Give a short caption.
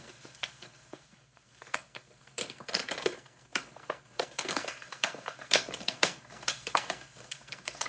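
A sealed bag of chips crackling and crunching under a person's weight as he sits on it.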